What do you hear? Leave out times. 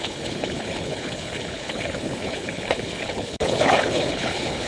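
Mountain bike riding over a rough dirt track: steady tyre and ride noise with scattered rattles and clicks.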